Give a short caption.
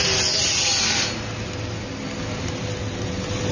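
Arc welding: a coated electrode in a stick-welding holder burning on thin (1 mm) stainless steel, a steady crackling hiss.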